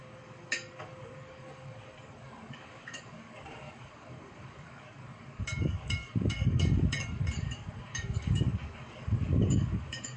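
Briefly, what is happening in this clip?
Metal fork and spoon clinking and scraping on a ceramic plate while cutting food: a few scattered clinks.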